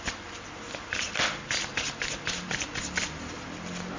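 A deck of oracle cards being shuffled by hand: faint, quick card flicks, with one sharper snap about a third of the way in.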